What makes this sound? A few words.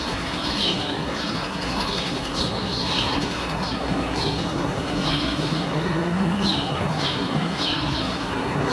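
bird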